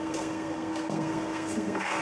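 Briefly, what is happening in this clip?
A metal spoon scooping powdered stock from a tin into a plastic tub on a kitchen scale: a few light clicks.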